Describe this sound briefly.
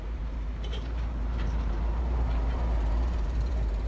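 Heavy diesel machinery at work.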